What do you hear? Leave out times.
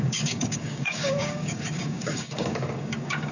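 A few scattered light metallic clicks and taps as a new oxygen sensor is handled and started by hand into its threaded exhaust bung.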